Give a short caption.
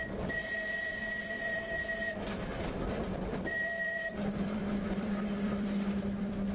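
Manx Electric Railway tramcar running along the track with a steady hum.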